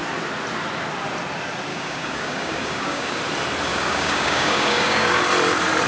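City street traffic: cars and scooters going by in a steady wash of road noise, growing louder past the middle as a vehicle passes close.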